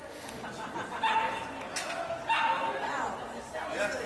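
A dog barking twice in short, pitched barks as it runs an agility course, with chatter echoing in a large hall behind.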